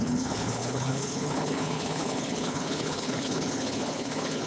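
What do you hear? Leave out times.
Drag race car's engine running loud with a rapid clatter.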